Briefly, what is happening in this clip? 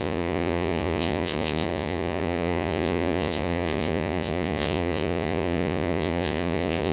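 Steady low hum of a large ship's machinery, with scattered light clicks and taps over it.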